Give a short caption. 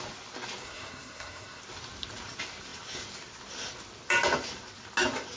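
Metal spatula stirring thick chicken curry in an aluminium pan, with irregular scrapes and clinks against the pan. Underneath, the curry sizzles faintly as it cooks on the flame.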